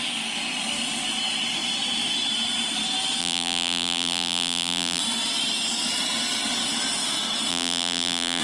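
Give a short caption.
Rescue helicopter Christoph 36 starting its turbine engines.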